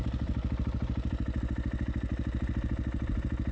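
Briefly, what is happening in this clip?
2019 KTM 450 dirt bike's single-cylinder four-stroke engine running at a steady pace, heard from a helmet-mounted camera.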